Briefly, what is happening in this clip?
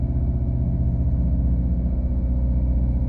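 Passenger train heard from inside the coach.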